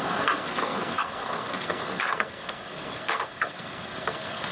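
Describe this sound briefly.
Plastic balls clattering and rolling through a toy marble run.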